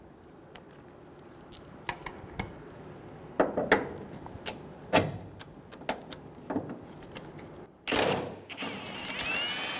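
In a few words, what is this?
power tool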